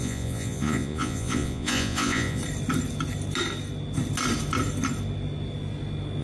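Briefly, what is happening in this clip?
A steel spoon scraping and clinking against a small frying pan as whole fennel, cumin and coriander seeds are stirred while dry-roasting.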